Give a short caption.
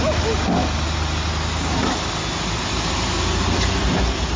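Hyundai dump truck's diesel engine running and revving hard as the hydraulic hoist tips the bed and the soil load slides out.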